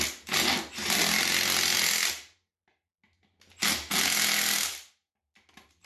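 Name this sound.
impact wrench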